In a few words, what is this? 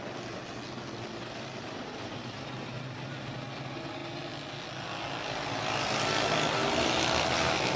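race car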